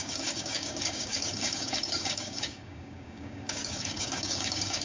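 Wire whisk beating thickening custard in a stainless steel saucepan, clicking and scraping quickly against the sides and bottom of the pot. The whisking pauses for about a second partway through, then resumes.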